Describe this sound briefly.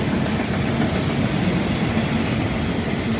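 Enclosed autorack freight cars rolling past, wheels clattering over the rail joints.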